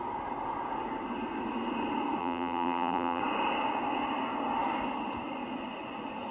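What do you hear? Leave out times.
Jet engines of a regional jet moving along a distant runway.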